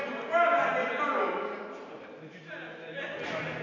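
Men's voices talking and calling out loudly, loudest about half a second in, with a short laugh near the end.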